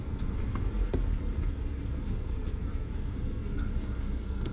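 Cab noise inside a moving Volvo 780 semi truck: a steady low engine and road rumble with a few light clicks.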